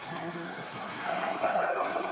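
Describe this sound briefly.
Basketball game in a large sports hall: a ball bouncing on the hardwood court, with players' and coaches' voices calling out over the echoing room.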